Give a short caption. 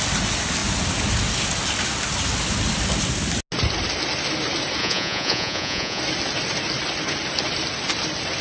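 Heavy downpour of rain and hail, a dense steady hiss.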